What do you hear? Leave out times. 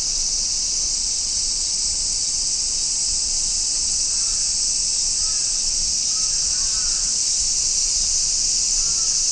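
Summer cicada chorus, a steady shrill drone filling the air, with short bird calls now and then.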